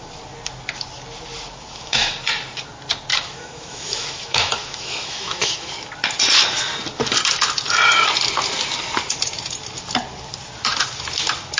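Hands working the lead wires of an electric motor: sharp clicks and clinks of wire ends and small metal parts, with rustling of the wires between them, starting about two seconds in. A brief squeak sounds near two-thirds of the way through.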